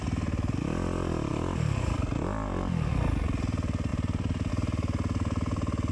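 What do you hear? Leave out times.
Dirt bike engine revving up and down as the bike is ridden along a trail, its pitch rising and falling with the throttle.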